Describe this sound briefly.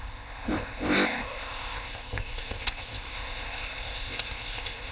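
Beta 300RR two-stroke dirt bike engine running under load as the bike climbs a rocky trail, with heavy low wind rumble on the helmet-mounted microphone.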